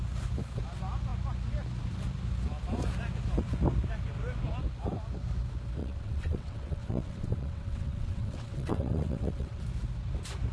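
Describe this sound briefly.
Toyota Hilux 6x6's engine running steadily under load as it tows a pickup out of a hole in lake ice, a low rumble throughout, with scattered clicks and faint voices.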